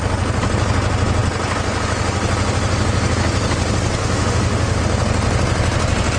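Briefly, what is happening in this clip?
1935 Morgan three-wheeler's engine running as the car drives along, heard from the open cockpit.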